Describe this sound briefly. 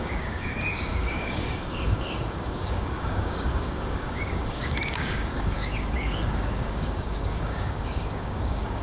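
Small birds chirping and singing on and off over a steady low rumble.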